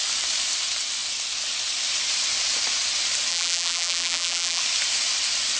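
Sliced squash, peppers and onions sizzling in oil in a frying pan: a steady hiss, with a few faint ticks as zucchini slices are dropped in.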